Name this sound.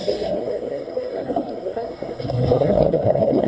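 air bubbles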